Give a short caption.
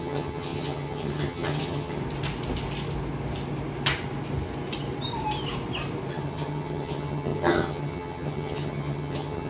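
Puppies play-wrestling.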